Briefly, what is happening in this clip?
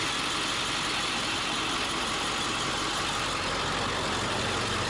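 Ford 7.3L Power Stroke turbo-diesel V8 idling steadily.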